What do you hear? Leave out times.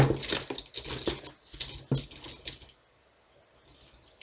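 Bundles of plastic Bic ballpoint pens clattering and rattling as they are lifted out of and shuffled around in a carry case.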